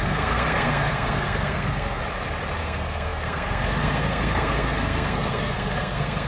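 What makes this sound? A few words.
boat motor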